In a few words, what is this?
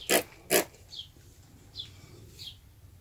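animal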